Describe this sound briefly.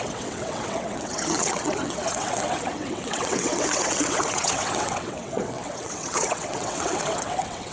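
River water lapping and splashing as a rowing shell passes.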